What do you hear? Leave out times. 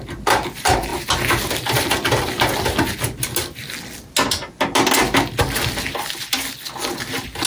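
Screwdriver backing out the screws that hold the power supply to the steel PC case: faint, irregular clicks and short scrapes of the tool and metal.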